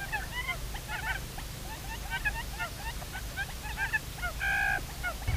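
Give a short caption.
Quail call played through a speaker as a trap lure.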